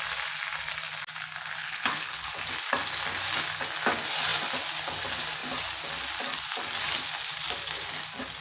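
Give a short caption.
Garlic cloves, mustard seeds and curry leaves sizzling in hot coconut oil in a nonstick pan while a wooden spatula stirs and scrapes them.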